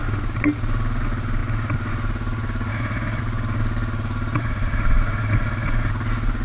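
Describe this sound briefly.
ATV engine running faintly and steadily as the machine rides over rough ground.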